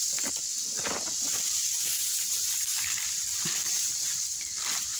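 Grass and dry leaves rustling in short crackles as a hand reaches in and handles a mushroom on the forest floor, over a steady high hiss.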